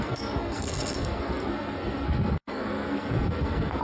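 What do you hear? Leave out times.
Small metal scooter parts clinking and jingling together in a hand.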